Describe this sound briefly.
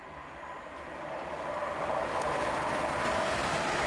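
Class 380 electric multiple-unit train approaching and passing close at speed.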